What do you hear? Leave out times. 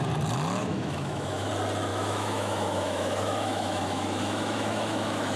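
Big mega mud truck engines revving hard as the trucks churn through a mud bog pit, the pitch rising and falling sharply with the throttle.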